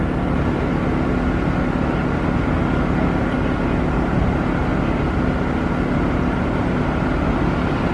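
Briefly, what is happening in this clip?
A steady mechanical drone with a constant whine and a low rumble, unchanging in level throughout.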